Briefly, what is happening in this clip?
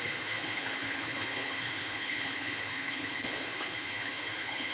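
A small electric motor running at steady speed with a high whine.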